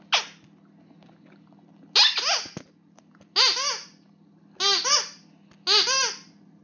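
A dog's squeaky toy squeaking as the dog bites it: a short squeak about half a second in, then four louder squeaks about a second apart, each rising and falling in pitch.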